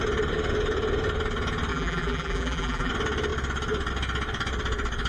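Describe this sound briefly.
Engine of a small motorized outrigger fishing boat running steadily while under way.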